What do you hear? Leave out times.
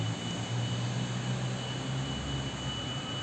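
Honda CBR650R's inline-four engine on its stock exhaust, running as the bike rides through an enclosed concrete parking garage, the sound echoing off the walls.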